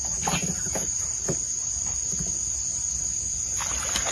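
Steady high-pitched insect drone, with a hooked fish splashing and thrashing at the water's surface near the end.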